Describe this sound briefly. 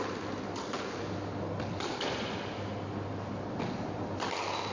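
Squash ball struck with rackets and hitting the court walls and floor.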